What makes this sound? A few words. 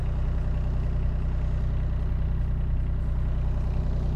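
telehandler engine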